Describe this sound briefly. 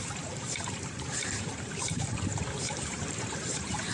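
Seawater trickling and running through the channels between shore rocks at low tide, a faint steady flow.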